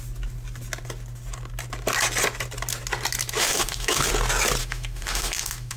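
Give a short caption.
Plastic wrapper of a Threads baseball card pack crinkling and tearing as it is opened by hand, in irregular crackly bursts.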